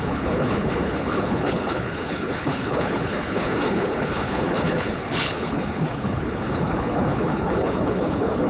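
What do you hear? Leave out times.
Passenger train running at speed, heard from an open coach window: a steady rumble and rattle of wheels on the rails with wind.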